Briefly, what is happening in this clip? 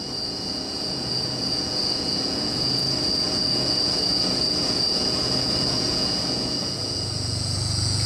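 A steady, high-pitched chorus of insects chirring throughout.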